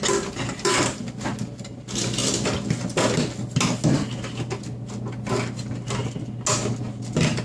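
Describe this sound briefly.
Hard plastic parts of a Tamiya Scania R620 RC truck kit being handled and fitted: irregular clicks, taps and rattles as the cab is tilted and the front bumper is pushed into place, over a faint steady low hum.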